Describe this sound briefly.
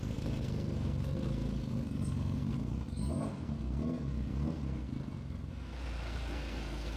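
New race engine of a classic Mini running on its first start-up, idling steadily apart from an uneven stretch early on.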